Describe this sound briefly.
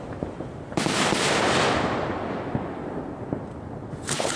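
Fireworks firing at close range from ground launch racks.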